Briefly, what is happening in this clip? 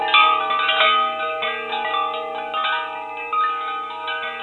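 Wind chimes ringing.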